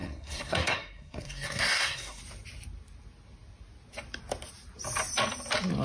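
Cardstock being scored on a scoring board and then handled: a few sharp clicks and taps, a short scrape about two seconds in, and paper sliding and rustling with more taps near the end.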